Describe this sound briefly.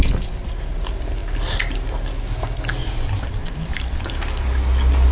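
Chewing and biting into steamed chicken, with short wet mouth clicks and smacks scattered through.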